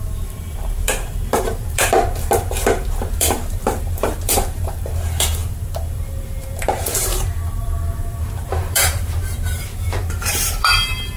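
A steel spoon stirring thick batter in a stainless steel pot, clinking and scraping against the pot's sides in irregular strokes. A louder clink comes near the end.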